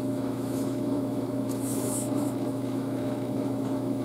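Handling noise from fingers holding a plush toy's hang tag, with a short rustle about two seconds in, over a steady low hum.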